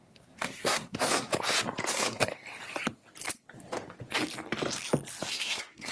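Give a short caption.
Hand balloon pump being worked to inflate a 260 twisting balloon.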